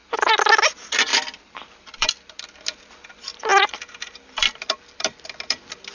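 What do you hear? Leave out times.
Irregular clicks, clatter and rustling as circuit boards are pulled out of their slots in a metal instrument chassis and ribbon cables are shifted about.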